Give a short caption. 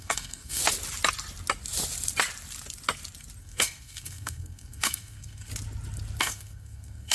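A 10-inch KRM-P Bamboo Knife, an L6 steel chopper, chopping into a standing bamboo stem.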